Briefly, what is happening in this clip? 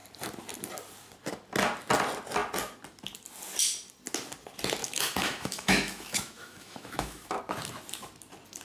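Box cutter slicing and scraping through packing tape around a cardboard box.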